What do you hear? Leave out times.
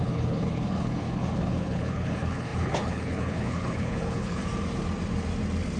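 A motor vehicle's engine running steadily with a low hum, heard over general city street noise.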